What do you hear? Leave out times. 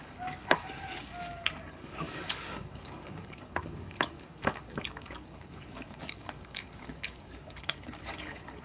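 Mouth sounds of two people eating crispy lechon belly with their hands: chewing and biting with many scattered sharp crunches and smacks.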